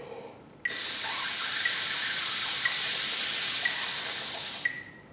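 A man sizzling a 'ts' through his teeth for four beats after a quick one-beat breath in: a steady, even hiss that stops about a second before the end. This is the brass sizzle breathing exercise, with the air kept consistent against the back pressure. Faint ticks come once a second throughout.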